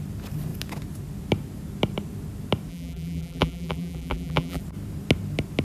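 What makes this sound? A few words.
stylus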